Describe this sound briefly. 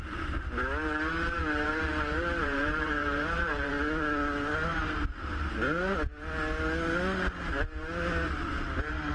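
Motocross bike engine heard from the rider's helmet, revving up and dropping back over and over as it is ridden hard around the track, with the throttle cut briefly a few times. Wind rushes over the microphone throughout.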